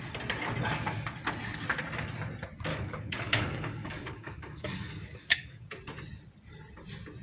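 Irregular light clicks, taps and scraping as the phone and hand brush against the wire cage bars and the clay-pot nest, with one sharp click about five seconds in.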